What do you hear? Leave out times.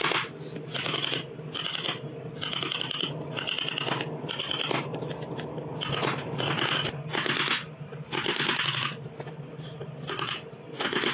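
Wood chisel pushed by hand through a hardwood plane body, paring out the throat and blade slot of a wooden rebate plane.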